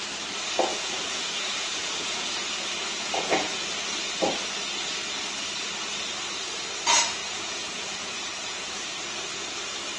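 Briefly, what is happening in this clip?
A steady hiss.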